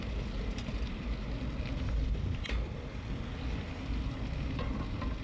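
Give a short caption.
Bicycle rolling along an asphalt path: a steady low rumble of wind on the microphone with a light hiss from the tyres.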